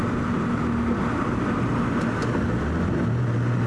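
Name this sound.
car engine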